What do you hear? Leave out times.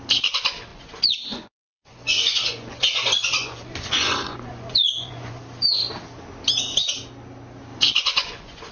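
Arctic ground squirrel calling.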